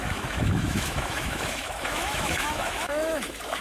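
Water splashing around legs wading through shallow river water, with wind rumbling on the microphone. Voices call out in the background in the second half.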